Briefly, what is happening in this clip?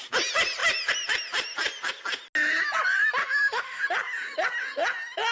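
Edited-in laughter.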